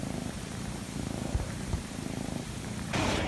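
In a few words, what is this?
cat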